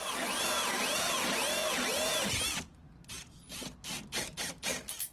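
Drill driving a hole saw through wood siding: a steady cutting run with a wavering pitch for nearly three seconds, then a string of short bursts, then it fades out.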